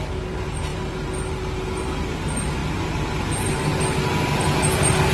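Chevy pickup's engine idling steadily with good oil pressure, just after a new oil pressure sensor was fitted. It grows a little louder toward the end as it is approached at the open engine bay.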